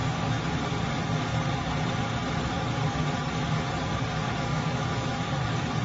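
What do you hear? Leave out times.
Kitchen exhaust fan running with a steady low hum and even airy whoosh.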